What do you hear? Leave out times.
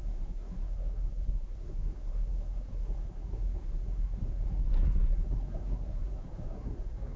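Low, steady rumble of a car's engine and tyres heard from inside the cabin through a dashboard camera's microphone, with a few short thumps.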